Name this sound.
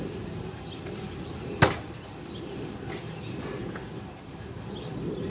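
throwing knife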